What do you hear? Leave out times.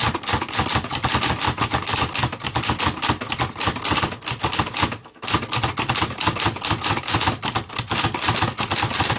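Typewriter keys clacking in a fast, dense run of keystrokes.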